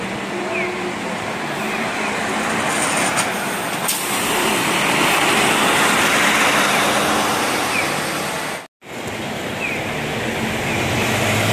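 Buses in city traffic. A highway coach drives past, its engine and tyre noise swelling about five and a half seconds in. The sound cuts out briefly about eight and a half seconds in, then a Hino route bus's engine hums low as it pulls off.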